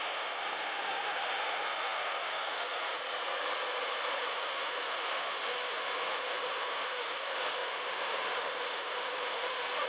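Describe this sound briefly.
LSWR M7 class 0-4-4 tank steam locomotive blowing off steam through its safety valves while standing: a loud, steady hiss. The sign that the boiler is at full working pressure.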